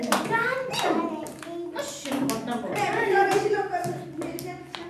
Chimborazo, Équateur - A la escuela
Children sing in a nursery school campaign.